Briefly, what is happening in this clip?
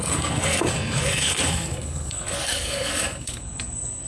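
Traxxas TRX-4 Sport RC rock crawler driving over roof tiles: its electric motor and geared drivetrain run in three spurts, with a few sharp knocks as the tyres and chassis bump on the tiles.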